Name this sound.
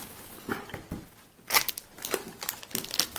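foil wrapper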